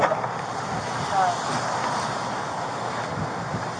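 Steady rustling and wind noise on a body-worn camera microphone as the wearer moves along a wooden fence, with a brief faint voice about one and a half seconds in.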